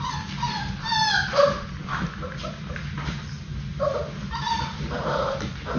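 Labrador Retriever puppies whining and yipping: short, high calls that fall in pitch, one cluster about a second in and another around four to five seconds in, over a steady low hum.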